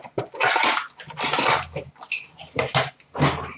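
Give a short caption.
Trading card boxes and foil packs being torn open by hand: irregular bursts of tearing, crinkling and rustling of wrapper and thin cardboard, with short pauses between.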